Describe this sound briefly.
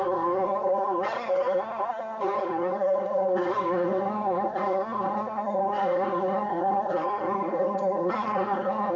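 Orthodox monastery bells ringing with a 7,150 kg great bell among them.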